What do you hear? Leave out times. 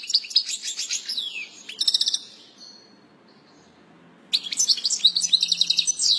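European goldfinch singing.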